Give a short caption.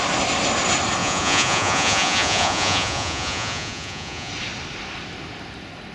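CFM56-7B turbofan jet engines of a Boeing 737-800 on landing approach flying past.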